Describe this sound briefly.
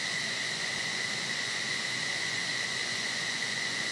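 F-15SG fighter jet's turbines running steadily: a constant high whine over a broad, even rush of air.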